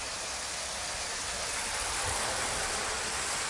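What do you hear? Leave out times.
Live steam model locomotive running on garden-railway track, its running sound growing steadily louder as it approaches.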